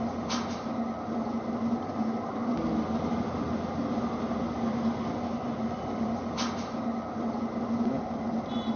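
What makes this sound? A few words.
potter's wheel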